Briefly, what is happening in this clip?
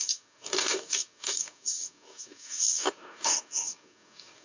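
Adhesive tape being pulled, torn off and pressed down over a paper template on a metal panel.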